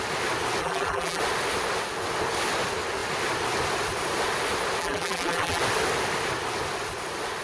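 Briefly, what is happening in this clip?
Wind buffeting the microphone over open sea, with the wash of choppy water.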